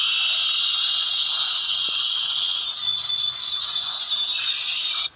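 A dense chorus of chirping and chattering from a large flock of small finches, mostly Gouldian finches. It cuts off suddenly about five seconds in.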